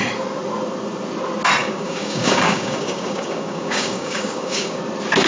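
Kitchen items being handled and set down, giving a sharp knock a little under two seconds in, a smaller clatter a second later, and the loudest knock near the end.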